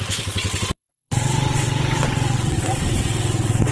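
Motorcycle engine running steadily close by, a low even rumble. The sound drops out completely for a moment about a second in.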